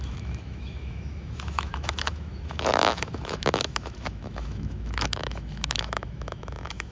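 Crinkling and sharp clicks of a snack package being handled, with a louder rustling crackle about two and a half seconds in, over a steady low hum.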